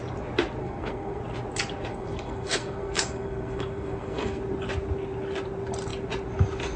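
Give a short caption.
Close-up crunching and chewing of raw cucumber slices: a series of sharp, irregular crisp crunches, with a faint steady hum underneath.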